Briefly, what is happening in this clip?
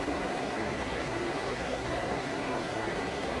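Steady roar of rushing air and engines on an Antonov An-12's four-turboprop transport in flight, heard from its open rear cargo ramp, with two constant humming tones running through it.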